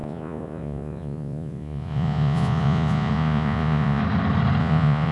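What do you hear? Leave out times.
Twin-turbo V8 of a Mazda RX3 outlaw radial drag car running hard.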